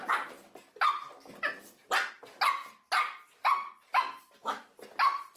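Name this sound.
dog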